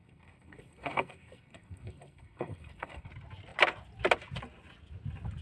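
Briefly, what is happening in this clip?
Crabs being worked out of a nylon mesh net by hand: light rustling and crackling of the net, with three sharp clacks of hard crab shell.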